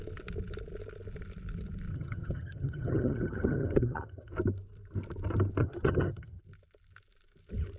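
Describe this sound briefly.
Muffled underwater noise heard through a waterproof camera housing: water rushing and gurgling around the housing in uneven swells.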